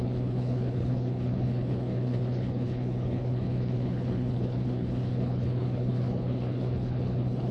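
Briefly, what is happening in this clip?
Beechcraft Bonanza's single piston engine and propeller droning steadily in cruise: an even, low hum made of several fixed tones that does not change.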